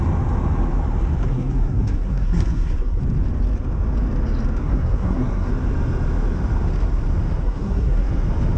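Steady engine and road noise inside the cab of a Chevy G20 van cruising on a highway, mostly a low rumble.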